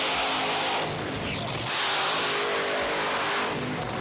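Top Fuel dragster's supercharged nitromethane V8 at full throttle during a burnout, the rear tyres spinning and smoking, very loud. The noise fades away near the end.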